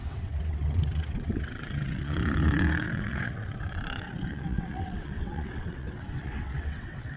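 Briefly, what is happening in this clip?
Wind rumbling on the microphone.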